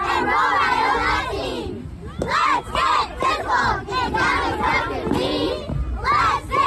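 A squad of young girl cheerleaders shouting a cheer together in short chanted phrases with brief breaks between them.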